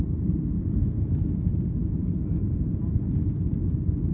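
Jet airliner cabin noise heard from inside the passenger cabin during the climb after takeoff: a steady, low, even rumble of engines and airflow.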